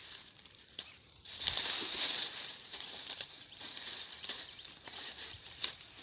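Dry sorghum stalks and leaves rustling and crackling as the grain heads are cut from the stalks with a small hand blade, with a few sharp snaps. The rustling grows louder about one and a half seconds in.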